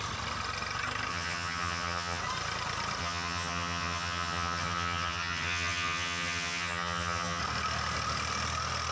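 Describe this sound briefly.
Massey Ferguson 240's three-cylinder diesel engine running steadily under load while pulling a fully loaded trolley.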